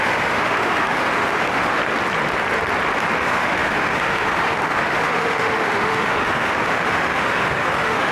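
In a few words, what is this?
audience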